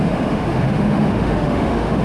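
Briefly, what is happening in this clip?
Steady rush of a flooded, muddy river in spate.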